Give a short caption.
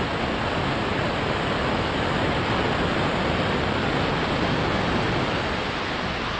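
Steady hiss of steam escaping from a GWR Castle-class steam locomotive.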